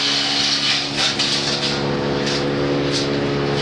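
Branch chipper running steadily: an even engine hum with a hiss over it.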